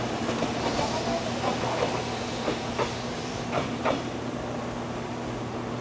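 Ex-Toei Mita Line 6000-series electric train running past and pulling away, its wheels knocking irregularly over the rail joints for about four seconds before the knocks die out and the running noise settles. A steady low hum lies underneath.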